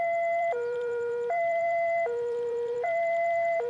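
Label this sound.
crossing alarm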